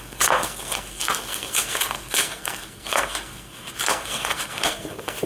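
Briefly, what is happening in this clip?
Stiff yellow card mailer being torn and crumpled open by hand, a run of irregular crackles and rips as it resists opening.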